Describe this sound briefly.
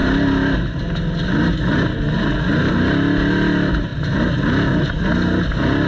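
Big-block V8 engine of an off-road race car heard from inside its cockpit.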